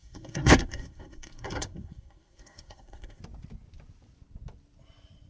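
A two-seat PW-6U sailplane's cockpit canopy is unlatched and swung open, with a loud clunk about half a second in and another about one and a half seconds in, then lighter rattles and knocks.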